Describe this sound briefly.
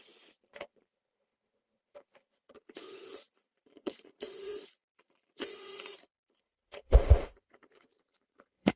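Screwdriver backing out the screws that hold a switching power supply board in its sheet-metal case: four short rasping turns.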